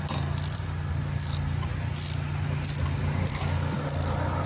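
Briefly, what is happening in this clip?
Ratchet and 5/8-inch spark plug socket turning out a tight spark plug: a few sharp metallic clicks.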